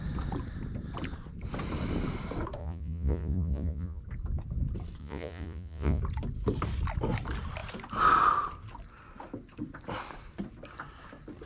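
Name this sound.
wind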